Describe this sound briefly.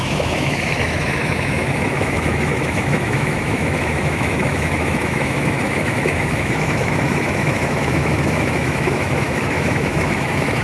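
Water rushing steadily out of a culvert opening and along a concrete irrigation channel, carrying the fermented bio-fertilizer out of the fermenter tank to flood the field.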